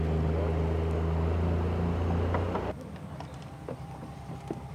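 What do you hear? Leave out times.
A small river boat's outboard motor running steadily at cruising speed.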